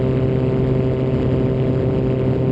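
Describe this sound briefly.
Gyroplane engine and propeller running steadily in cruise flight, the pitch holding even throughout.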